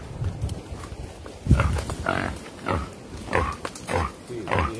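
A wild hog squealing: a string of harsh cries about twice a second, starting about one and a half seconds in.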